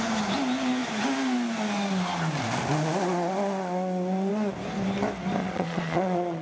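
Rally car engine screaming at high revs through a corner. It drops sharply about two and a half seconds in as the driver lifts, then climbs back, dips again and rises near the end, over the hiss of tyres sliding on the road.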